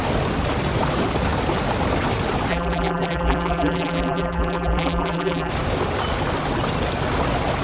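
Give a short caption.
Running water with a steady, even rush that does not change.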